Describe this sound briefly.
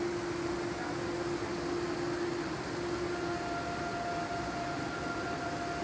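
Waterfall splashing down a rock face onto rocks: a steady rushing. Two faint long held notes ride over it.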